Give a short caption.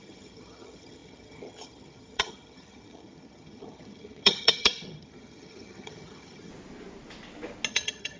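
Utensil stirring and scraping through thick cooked rice and milk in a steel pot while cardamom pods are fished out.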